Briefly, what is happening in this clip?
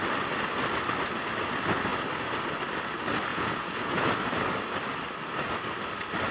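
Yamaha YZF600R Thundercat inline-four sportbike running at motorway cruising speed, heard through a steady rush of wind and road noise.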